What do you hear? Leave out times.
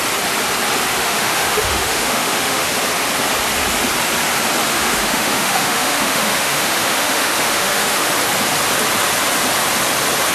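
Creek water rushing over rocks in a narrow gorge, a steady rush with no pitch.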